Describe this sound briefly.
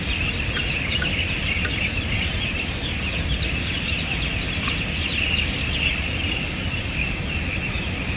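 Dense, continuous twittering of many birds at once, over a steady low rumble.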